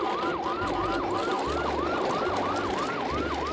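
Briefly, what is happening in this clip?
A siren sounding in a fast yelp.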